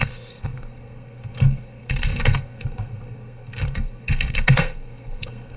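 Typing on a computer keyboard: a few short clusters of keystrokes, the loudest just before the end, over a low steady hum.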